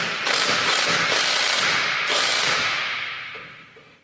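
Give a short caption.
Cordless Hercules impact driver hammering on a brake wheel cylinder bolt in two long bursts.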